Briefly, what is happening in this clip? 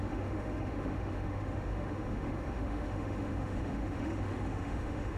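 Kanto Railway Joso Line diesel railcar running.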